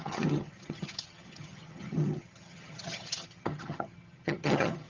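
Rigid clear plastic blister tray being handled and moved about: crackling and clattering in several separate bursts, the loudest about half a second in, about two seconds in and near the end.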